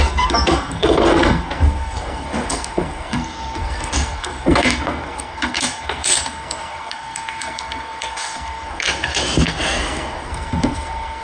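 Plastic building bricks clicking and knocking together and against a countertop as they are handled and fitted together, in irregular clusters of small sharp clicks.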